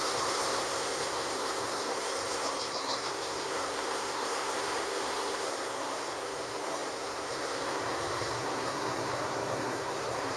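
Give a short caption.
Ocean surf breaking and washing up the sand at the water's edge.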